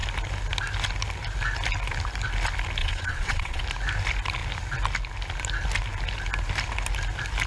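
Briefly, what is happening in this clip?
Dishwasher running through its wash, heard from inside the tub: the wash pump's steady low hum under the hiss and spatter of water jets from the rotating spray arm, with droplets ticking against the walls and the camera. A pulsing whir repeats at a regular rate throughout.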